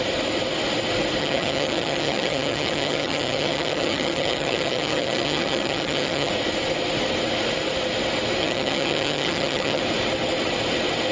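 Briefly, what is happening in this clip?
F-16 fighter jet in flight heard from inside the cockpit: a steady engine-and-airflow drone with a constant hum, unchanging throughout.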